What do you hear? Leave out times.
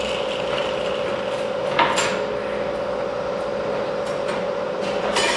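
Angle grinder with a cutoff wheel cutting sheet steel, a loud hissing screech while the wheel is in the metal over the steady whine of the motor.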